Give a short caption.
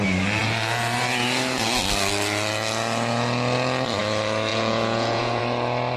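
Rally car engine at full throttle as the car passes close by and pulls away, rising in pitch.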